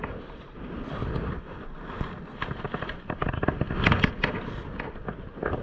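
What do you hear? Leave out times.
A magnet-fishing rope being hauled up hand over hand through rubber-coated work gloves, close to a body-worn camera's microphone: a dense run of crackling, scraping and rubbing.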